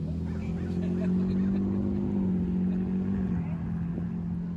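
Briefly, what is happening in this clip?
A motor vehicle driving past on the street.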